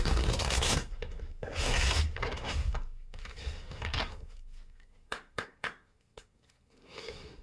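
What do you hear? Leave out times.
A deck of oracle cards being shuffled by hand: quick runs of card clicks and flicks.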